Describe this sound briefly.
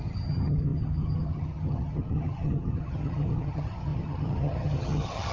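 Wind buffeting the phone's microphone, a rough, heavy low rumble.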